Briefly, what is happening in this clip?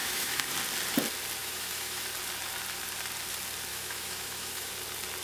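Kimchi stir-frying in a stainless steel pan.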